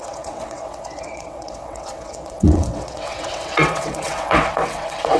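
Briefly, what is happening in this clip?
Tomato and yogurt sauce simmering in a pan while it is stirred.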